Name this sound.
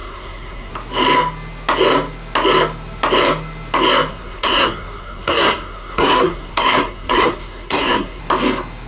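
metal file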